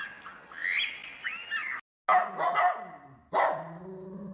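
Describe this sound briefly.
A bird calling in repeated short arched notes.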